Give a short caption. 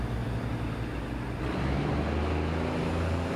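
Diesel railcar train pulling out.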